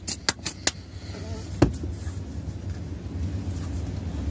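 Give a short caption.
Steady low rumble of a car heard inside its cabin.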